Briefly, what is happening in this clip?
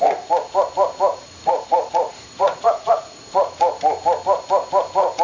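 Casio SK-1 sampling keyboard playing back a sampled human-voiced "woof" as a paw is pressed on its keys.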